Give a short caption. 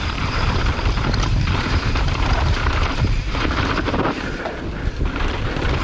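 Wind buffeting a GoPro Hero 8 Black's microphone on a mountain bike riding down a dirt trail, with the tyres running over loose dirt and rocks and the bike rattling over bumps.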